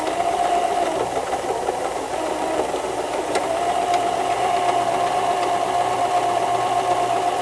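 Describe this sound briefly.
White 1735 electric sewing machine running continuously, sewing a seam overcast stitch through fabric.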